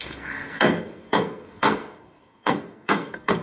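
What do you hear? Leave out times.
A rapid series of about fifteen sharp blows on a wooden block held against a Bajaj three-wheeler's steel brake drum, to work the drum on or off the hub.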